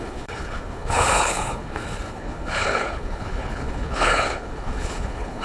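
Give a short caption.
Heavy, laboured breathing of a hiker climbing steep trail steps.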